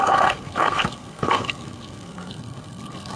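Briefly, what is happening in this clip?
A glass beaker being handled over plastic bowls and a filter funnel.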